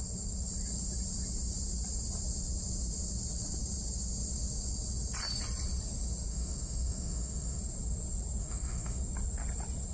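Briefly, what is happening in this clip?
Insects chirring in one steady, high-pitched drone.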